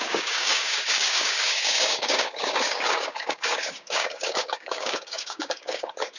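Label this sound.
aluminum foil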